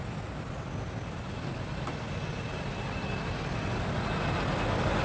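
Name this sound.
car engine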